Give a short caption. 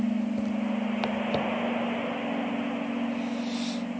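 Soft ambient relaxation soundscape: a steady low drone held under an even hiss.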